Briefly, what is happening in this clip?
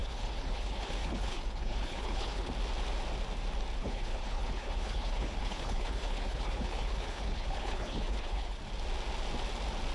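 Heavy rain beating on a car's windshield and body, heard from inside the cabin over the steady low rumble of the car driving on a wet road.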